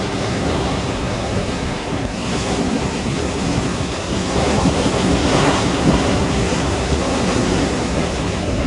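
Ocean surf and wind: a steady rushing noise that swells briefly about four and a half to five and a half seconds in.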